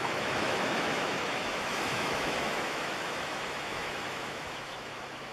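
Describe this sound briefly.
Wind and small waves at the shoreline.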